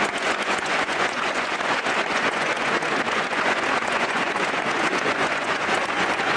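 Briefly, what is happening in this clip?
Large stadium crowd applauding steadily, a dense even clatter of many hands clapping.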